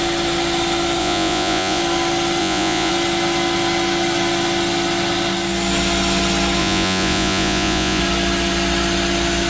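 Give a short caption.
Electric motor of a workshop machine running steadily with a constant hum.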